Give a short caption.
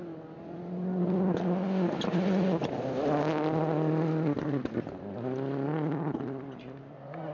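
Ford Focus RS WRC rally car's turbocharged engine revving hard, its pitch climbing and dropping again and again with gear changes, swelling loud as the car passes and fading between passes, with tyres on loose gravel.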